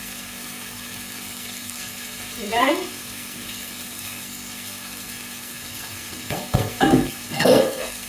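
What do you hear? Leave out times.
Chicken pieces frying in a pan with a steady sizzle.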